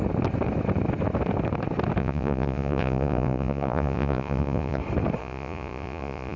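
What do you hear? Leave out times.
Wind rushing and buffeting over the microphone of a moving motorcycle, with the bike's engine and road noise beneath.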